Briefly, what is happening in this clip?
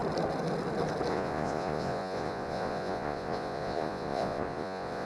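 Steady rush of wind over a road bike's handlebar-mounted camera microphone, mixed with the hum of the tyres on asphalt while riding at race pace.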